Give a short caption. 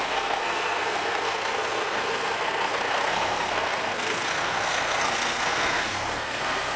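Diesel engine of a large American-style semi tractor running steadily as the truck drives slowly past at close range.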